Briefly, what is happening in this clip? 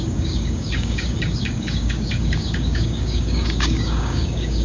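Outdoor garden ambience: a steady high-pitched insect chorus.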